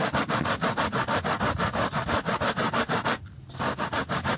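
Dry cow dung being rubbed back and forth on a homemade grater made from a zinc sheet punched through with nails, a fast rasping scrape at about six strokes a second, grinding the dung to powder. The strokes break off briefly about three and a half seconds in, then resume.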